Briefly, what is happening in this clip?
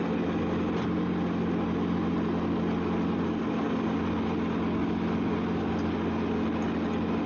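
2015 Bobcat S550 skid steer loader's diesel engine running steadily as the machine is driven and its loader arms raise and lower the bucket.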